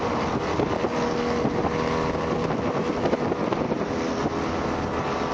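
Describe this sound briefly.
Audi TT's engine heard from inside the cabin under way on a race track, over steady road and wind noise.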